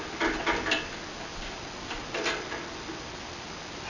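A few metallic clicks and rattles as a drill-press chuck is closed by hand around a spring-loaded tap guide: a cluster in the first second and another about two and a half seconds in.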